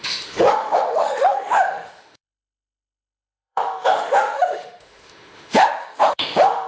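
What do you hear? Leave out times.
Dog barking and yipping in runs of quick short barks.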